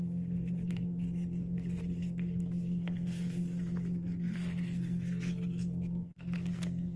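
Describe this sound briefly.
A metal paper clip being slid onto a notebook page and the paper handled.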